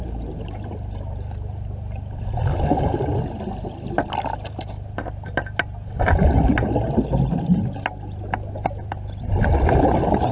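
Underwater sound at a diver's helmet: a steady low rumble, with a gush of bubbling breath about every three to four seconds and scattered sharp clicks in between.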